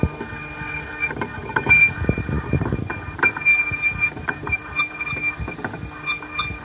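Anycubic Photon S resin printer's Z-axis lead screw squealing as the build-plate carriage travels: a thin high squeal that comes and goes, with scattered light ticks and a low rumble underneath.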